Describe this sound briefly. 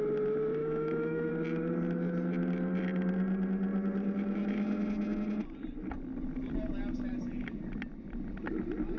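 Electric drive motor of a small Power Racing Series kart whining as it laps, heard from on board.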